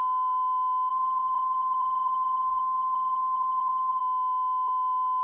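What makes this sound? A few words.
test tone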